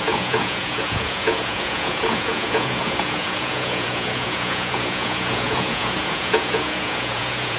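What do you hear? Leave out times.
A steady sizzling hiss runs under knife-and-bowl sounds as tomatoes are cut by hand.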